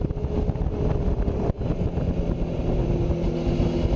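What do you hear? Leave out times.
Suzuki V-Strom motorcycle engine running on the move, heard from a helmet-mounted camera with wind rushing over the microphone; the engine note steps between steady pitches.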